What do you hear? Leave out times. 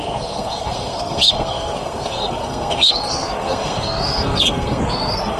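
Bald eaglets peeping in the nest.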